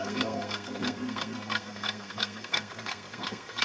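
A low held hum of a monk's chanting voice, fading out near the end, over fast even clicking at about three to four clicks a second.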